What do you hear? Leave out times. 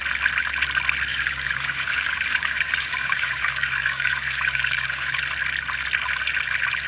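Smart Solar Elvedon Fairy Rainfall solar fountain: thin streams of water fall from the arch into the basin, with a steady, unbroken trickling splash.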